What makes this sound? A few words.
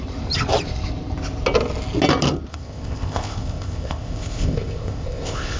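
fish handling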